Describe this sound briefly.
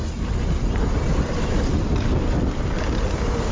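Wind buffeting the action camera's microphone on a mountain bike ride: a steady, loud low rumble and rush.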